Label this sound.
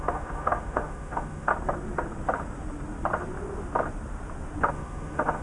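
rain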